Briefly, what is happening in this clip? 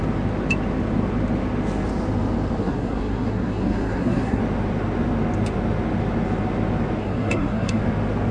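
Combine harvester running steadily under harvest load: an even engine and machinery drone with a few faint ticks.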